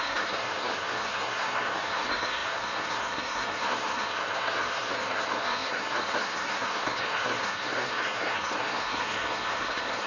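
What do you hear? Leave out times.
Steady, loud rushing of water in a bathtub, unbroken throughout, with a machine-like hum under it.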